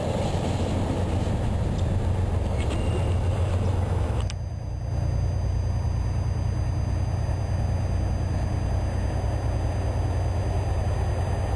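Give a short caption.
An Amtrak passenger locomotive's horn sounds several chord blasts, and the long last blast drops in pitch as the locomotive passes. The rumble and clatter of the passenger cars rolling by follows.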